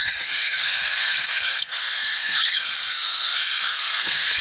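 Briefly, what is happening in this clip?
Baby cockatiels begging for food.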